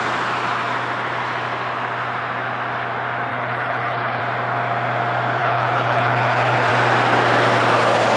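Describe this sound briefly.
Street traffic sound.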